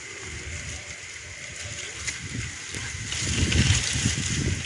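Water swishing and sloshing as a cast net is dragged in by hand through shallow pond water, louder about three and a half seconds in.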